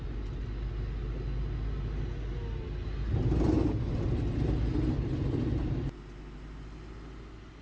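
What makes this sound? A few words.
bus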